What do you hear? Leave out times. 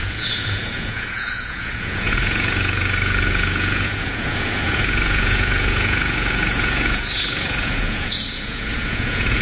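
Onboard sound of a go-kart engine running at racing speed, with the tyres squealing through corners.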